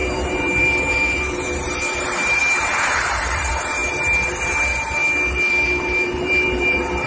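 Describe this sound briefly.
Carbon steel induction hardening and quenching line running: a steady, loud machine noise from the induction heaters and roller conveyor, with a steady high whine and several lower hums held throughout.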